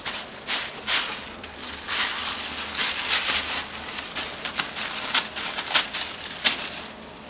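A cat shredding paper: irregular rustling and crinkling with sharp rips, busiest in the middle and dying down near the end.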